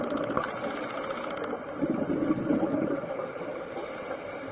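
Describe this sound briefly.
Scuba diver breathing through a regulator underwater.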